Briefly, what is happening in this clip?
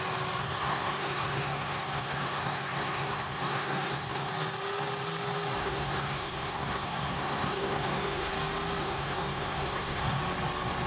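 Craftsman electric chainsaw running at full speed as its chain cuts into a tree stump and its roots, a loud steady motor whine.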